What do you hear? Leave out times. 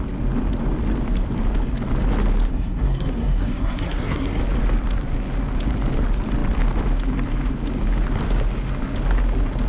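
Wind buffeting the microphone and the tyres rumbling over a grass-and-dirt trail as a bike rides along, with scattered knocks and rattles over bumps.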